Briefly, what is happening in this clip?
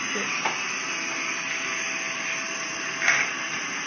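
Steady hiss of a dental suction tip running in the mouth during treatment, with a few sharp clicks of dental instruments.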